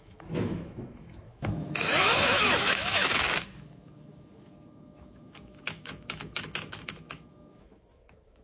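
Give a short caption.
Hand ratchet clicking in quick even runs while tightening the timing-chain guide bolts on a BMW N47 engine block, among scattered metal taps and clicks of tools and parts.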